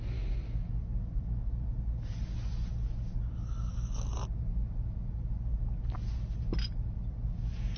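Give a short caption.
Steady low hum under a few short, breathy sounds of a person sipping from a cup.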